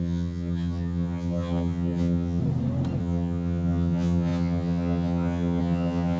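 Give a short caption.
Engine of the miniature railway locomotive Alan Keef No. 54 "Densil" running steadily under load while hauling the train, heard from a passenger carriage, with scattered short clicks from the moving train.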